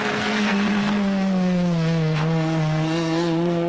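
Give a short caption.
Rally car engine running hard.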